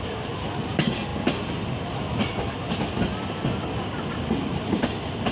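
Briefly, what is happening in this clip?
Running gear of a Pakistan Railways passenger coach at speed: a steady rumble with sharp, irregularly spaced clacks as the wheels cross rail joints and switches.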